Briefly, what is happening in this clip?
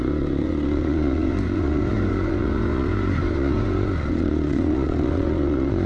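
KTM 250 XC-F's single-cylinder four-stroke engine running hard as the dirt bike is raced over rough ground, its pitch rising and falling with the throttle.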